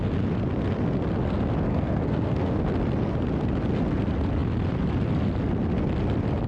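Loud, steady rush of freefall air buffeting a helmet camera's microphone, an unbroken roar.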